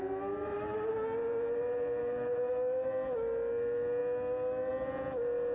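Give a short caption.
Yamaha R6 600 cc inline-four racing engine under hard acceleration, revs climbing high.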